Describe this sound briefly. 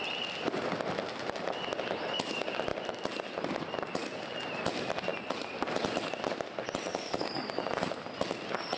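Consumer firework batteries firing continuously: a dense run of launch shots, pops and crackling bursts.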